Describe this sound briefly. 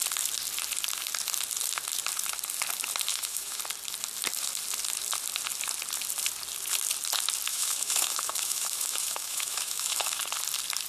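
Packaging around a brush being handled, its wrapper crinkling in a dense, steady crackle of tiny clicks.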